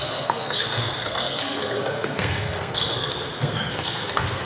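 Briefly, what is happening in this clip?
Table tennis balls clicking off bats and tables, many rallies overlapping at once, over a murmur of voices in a large echoing sports hall.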